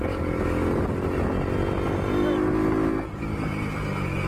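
Bajaj Pulsar NS200's single-cylinder engine running through a custom aftermarket exhaust while ridden, climbing in pitch as it accelerates. The sound dips briefly about three seconds in, then settles to a steadier, lower note.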